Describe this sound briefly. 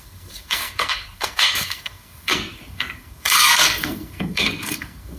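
Metal clicks and clinks of a hand tool doing up a nut and washer on a swivel hub stud.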